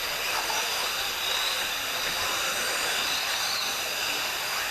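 Electric 1/8-scale off-road RC buggies racing: a steady high whine and hiss of their electric motors and drivetrains, with a faint rise and fall in pitch as they speed up and slow down.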